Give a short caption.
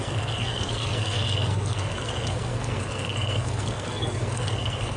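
Steady rain falling.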